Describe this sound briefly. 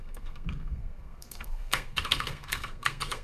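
Computer keyboard typing in several short, faint bursts of keystrokes.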